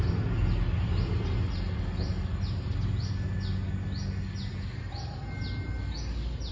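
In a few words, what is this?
bird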